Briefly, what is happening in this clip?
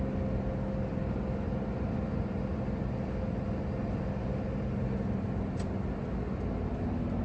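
Cabin noise of a Toyota Coaster minibus cruising at highway speed: a steady engine drone and road noise, with faint steady whining tones.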